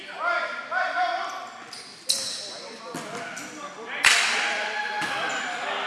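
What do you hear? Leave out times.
Basketball bouncing and players' shoes and bodies knocking on a hard gym court during a pickup game, with scattered shouts from the players.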